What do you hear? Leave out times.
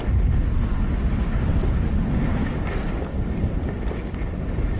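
Wind buffeting an action camera's microphone during a steady downhill ski run, with the skis hissing over packed snow underneath.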